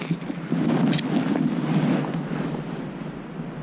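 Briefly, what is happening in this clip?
Hands unhooking a lure from a small pike: scattered light clicks and ticks of the lure and hooks.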